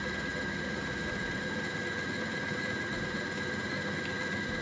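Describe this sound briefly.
Electric stand mixer running steadily with a high motor whine, beating eggs into creamed butter and sugar for cake batter in a steel bowl.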